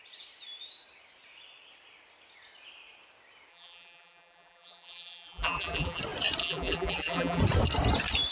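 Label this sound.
bird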